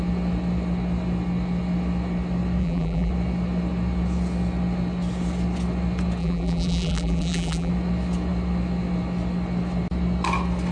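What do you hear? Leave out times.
A steady low hum throughout.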